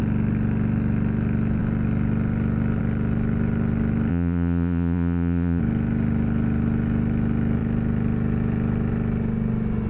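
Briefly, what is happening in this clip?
Indian Scout Bobber's liquid-cooled V-twin engine running at a steady cruise, heard from the rider's seat.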